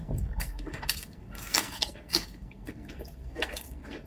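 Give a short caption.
Close-up mouth sounds of eating: biting into and chewing a braised chicken drumstick, with many irregular smacks and clicks.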